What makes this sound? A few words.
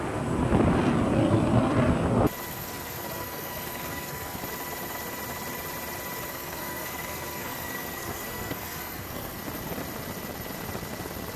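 aircraft cabin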